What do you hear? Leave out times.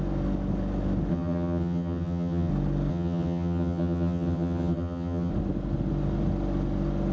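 Bell Seagull 29 sailboat's engine running steadily under way, its pitch and level unchanging.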